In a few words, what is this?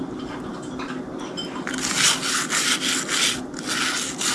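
toothbrush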